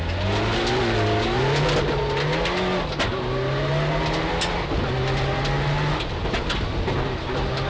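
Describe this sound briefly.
Mitsubishi Lancer Evolution IX rally car's turbocharged four-cylinder engine, heard from inside the cabin, running hard and revving up and dropping back repeatedly through the gears. Frequent sharp knocks come from gravel hitting the car.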